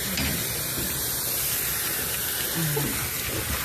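Steady hiss, with one sharp click about half a second in.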